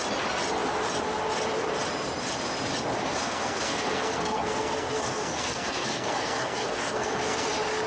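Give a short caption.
Butcher's hand bone saw rasping back and forth through the bone of a beef forequarter. A steady squealing tone comes and goes several times.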